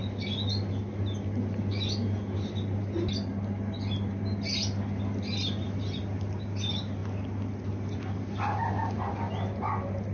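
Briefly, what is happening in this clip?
A cat licking and smacking at a squeeze-tube treat: scattered short, wet clicks over a steady low hum.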